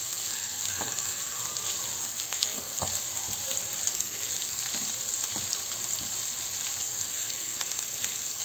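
Sliced onions and tomato paste sizzling in hot oil in a frying pan, stirred with a wooden spoon, with a few light taps of the spoon against the pan.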